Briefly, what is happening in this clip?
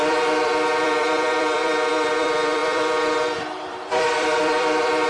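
Los Angeles Kings goal horn, the arena horn that signals a goal, sounding in two long, loud, steady blasts.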